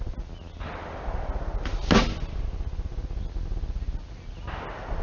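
An arrow strikes the target with a single sharp smack about two seconds in.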